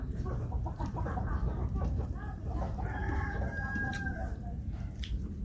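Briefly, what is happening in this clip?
Domestic chickens clucking.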